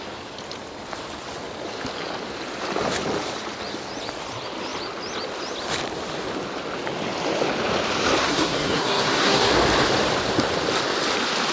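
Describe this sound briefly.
Sea waves washing and breaking over a rocky shoreline, with wind on the microphone.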